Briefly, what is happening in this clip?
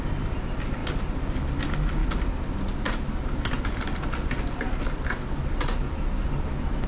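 Computer keyboard typing: irregular keystroke clicks as short commands are entered.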